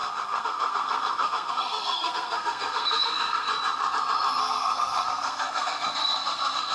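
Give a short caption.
DCC sound decoder in a Hornby Dublo Flying Scotsman model playing rapid steam-engine chuffing through its small speaker, mixed with the model's wheels running on the track.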